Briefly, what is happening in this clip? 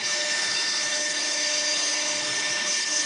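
Maxicam 0609B CNC router spindle running with a steady high whine as a 4 mm Polishcut cutter mills 10 mm polycarbonate sheet. The higher hiss of the cut swells and fades as the cutter moves along the profile.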